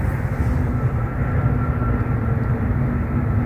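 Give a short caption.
Steady low rumble of road traffic.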